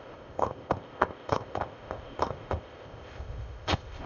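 Tent pole sections snapping together as a tent is put up: a quick run of about seven sharp clacks, roughly three a second, then one louder clack near the end.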